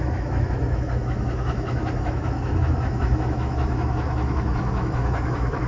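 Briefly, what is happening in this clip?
Handheld butane torch burning with a steady hiss as its flame is passed over a wet acrylic paint pour.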